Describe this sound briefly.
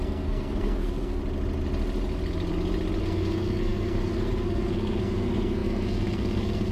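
Suzuki V6 engine of a Titan T-51 Mustang idling on the ground, with a growl through short stack exhaust pipes.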